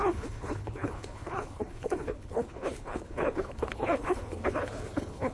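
Newborn Labrador puppies squeaking and whimpering while nursing: many short, rising-and-falling squeaks in quick succession, mixed with small clicking sounds.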